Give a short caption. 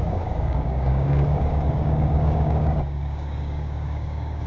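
Rotax engine of an Aerodreams Land Africa ultralight running steadily while the aircraft taxis, heard from inside the cockpit.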